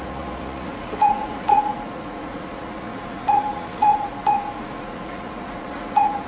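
Keypad beeps from an LG mobile phone as a text message is typed: six short beeps, all at the same pitch, one per key press, coming irregularly in a pair, a group of three and a single.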